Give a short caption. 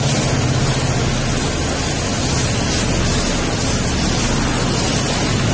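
Steady hiss with no distinct event standing out.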